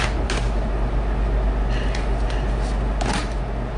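Tarot deck being shuffled by hand: a few sharp clicks of cards against each other, the loudest about three seconds in, over a steady low hum.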